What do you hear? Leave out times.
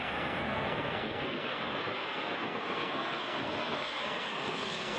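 Boeing 737-800 airliner's CFM56-7B turbofan engines on landing approach, passing low overhead.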